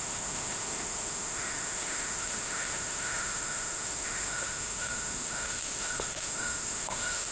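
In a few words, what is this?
outdoor ambience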